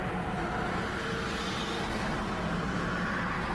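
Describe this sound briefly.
Steady road noise heard from inside a car travelling at highway speed: tyre roar with a low engine hum.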